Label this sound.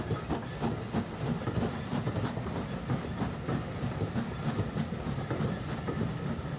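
steam train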